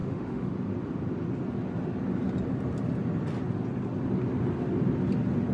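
Steady low mechanical hum and rumble, with a few faint clicks.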